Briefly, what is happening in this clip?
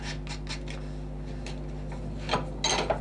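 A hand file rasping over a carved wooden dog's head in short, uneven strokes, with a few louder strokes now and then. A steady low hum runs underneath.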